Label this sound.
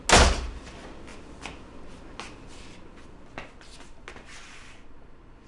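handling noise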